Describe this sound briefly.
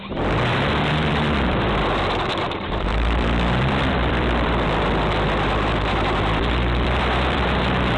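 RC Super Sportster model airplane's motor running loud and close to the onboard camera while the plane rolls along a rough runway.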